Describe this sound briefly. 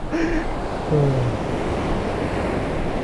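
Ocean surf breaking and washing up the beach.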